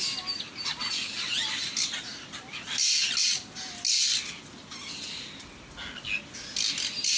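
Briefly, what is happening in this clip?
Birds squawking and calling in short, sharp bursts, over and over.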